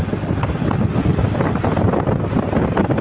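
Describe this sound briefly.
Steady, loud rush of wind and tyre noise from a car travelling along a motorway.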